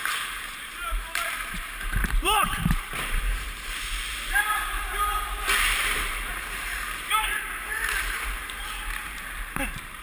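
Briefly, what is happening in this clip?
Hockey skate blades scraping and carving on the ice, heard close up from a helmet-mounted camera, with wind rumbling on the microphone.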